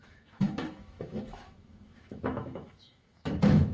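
Metal cooking pots and lids handled and set on a gas stove: four short clanks and knocks, the loudest near the end.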